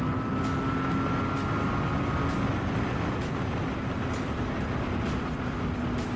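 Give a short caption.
Yamaha motorcycle engine running steadily at cruising speed, its note creeping slowly upward with two small dips, under a constant rush of wind and road noise.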